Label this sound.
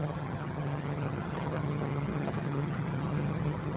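traffic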